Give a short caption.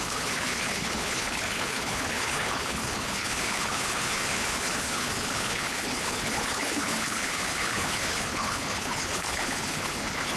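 Shallow stream trickling and rippling over gravel, a steady flow of water.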